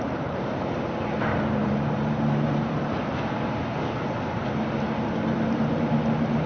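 Harbourside ambience: a steady rush of wind and water with a low droning hum from a large ship's engines, which swells in twice, about a second in and again about four and a half seconds in.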